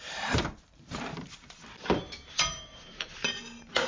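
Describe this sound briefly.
Metal tools and car parts knocking and clanking during work on car suspension: a series of separate knocks, several with a brief metallic ring.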